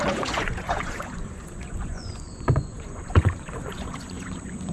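Kayak paddle strokes on calm water: soft dips, drips and swishes, with two louder splashes or knocks a little past halfway.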